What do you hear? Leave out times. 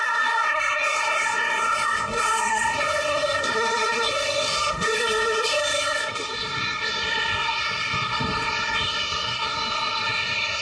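Several two-tone fire engine sirens sounding at once, each stepping between its two pitches out of step with the others, as a convoy of fire trucks drives past.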